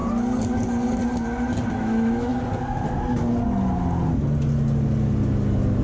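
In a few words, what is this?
car engine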